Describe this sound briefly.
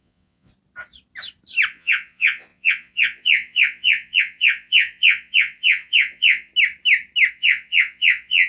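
Cockatiel singing: long, fast, even runs of short repeated whistled chirps, broken by three short pauses.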